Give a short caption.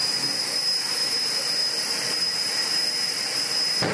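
Jet car's turbine engine running: a steady high-pitched whine over a broad rush of exhaust.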